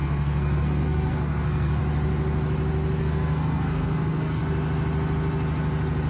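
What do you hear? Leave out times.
Heavy diesel engine of earthmoving machinery running steadily under varying load.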